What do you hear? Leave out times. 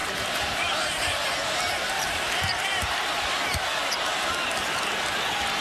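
A basketball being dribbled on a hardwood court, with short sneaker squeaks, over steady arena crowd noise during live play.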